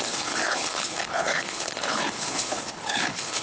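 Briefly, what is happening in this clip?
Handheld can opener cutting around the tin lid of a can of fermented herring, with a series of irregular crunching, tearing strokes of the blade through the metal.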